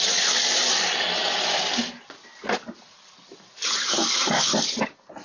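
Food processor running as it chops pistachios, with a steady whir under a gritty noise, stopping about two seconds in. A sharp click follows, then a second, shorter burst of noise and a few knocks.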